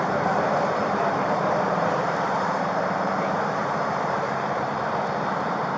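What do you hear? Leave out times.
Steady, loud din of indistinct voices and vehicle noise.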